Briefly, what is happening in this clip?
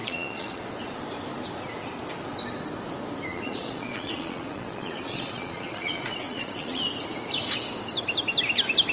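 Outdoor ambience.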